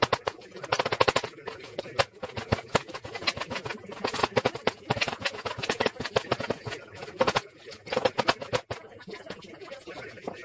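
Kitchen knife chopping vegetables in quick runs of strokes with short pauses between, cutting them into small sticks and dice on a stainless steel worktop.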